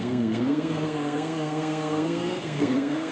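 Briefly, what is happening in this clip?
BMW rally car engine at high revs on a gravel stage, its pitch climbing and falling as the driver changes gear and lifts.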